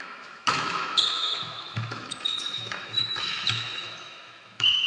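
Volleyball rally in a sports hall: the ball struck sharply a few times, about a second in, just after, and near the end, with smaller knocks and high squeaks between, each hit echoing and dying away slowly in the hall.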